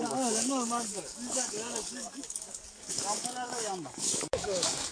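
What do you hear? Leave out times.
Indistinct voices of a group of people talking and calling out to each other, in short phrases with pauses.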